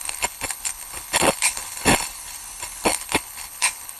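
Side cutters snipping through insulated power-lead wires, twice: two single sharp snaps, one a little before halfway and one near the end, with quiet between them.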